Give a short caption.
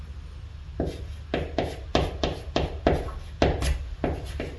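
White chalk writing on a green chalkboard: quick short strokes that tap and scrape against the board, in bursts with two short pauses. A steady low hum sits underneath.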